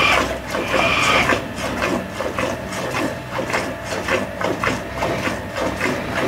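Milk squirting in quick jets into a metal pot partly full of milk as a cow is milked by hand, about two to three squirts a second.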